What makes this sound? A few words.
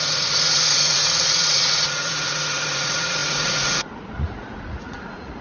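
metalworking tools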